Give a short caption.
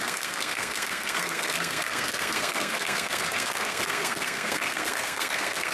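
Theatre audience applauding: dense, steady clapping from a large crowd that goes on without letting up.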